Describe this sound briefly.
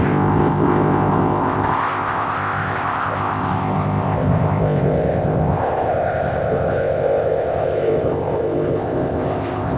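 de Havilland DH.110's two Rolls-Royce Avon jet engines on take-off.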